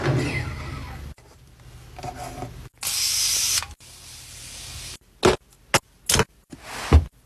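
Beauty items being handled in a vanity drawer: a rustling clatter as facial rollers are set in the drawer, a short hiss about three seconds in, then four sharp clicks and taps near the end.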